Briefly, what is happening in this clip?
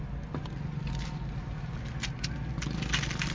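Steady low hum of a car with the cabin closed around it.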